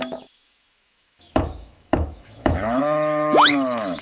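Sharp hammer knocks on a wooden stake: a cluster at the start, then two single blows about a second and a half and two seconds in. These are followed by a cow mooing for a little over a second, with a short rising whistle over the end of the moo.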